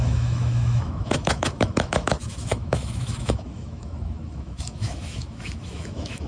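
A small battery-powered massage applicator hums steadily for about a second and then switches off. A quick run of about eight sharp clicks and taps follows, then a short squeeze-like hiss and soft handling and rubbing sounds from a tube of hand cream and hands.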